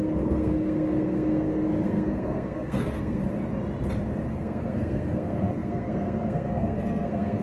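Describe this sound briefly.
Edinburgh tram running, heard from inside the passenger saloon: a steady rumble of wheels on rail with a few light knocks.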